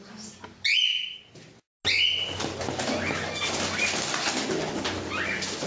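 Cockatiels giving short, shrill calls, three loud ones in the first two seconds, then a flurry of flapping wings with more calls over it as the birds take off around the room.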